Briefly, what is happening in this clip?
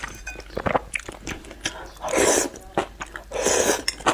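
Noodles slurped from a bowl of spicy sauce and chewed close to the microphone.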